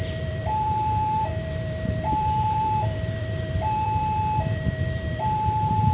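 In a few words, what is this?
level crossing alarm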